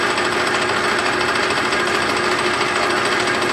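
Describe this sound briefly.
Metal lathe running under power, single-point cutting a thread on a steel shaft: a steady mechanical whir with a ringing tone.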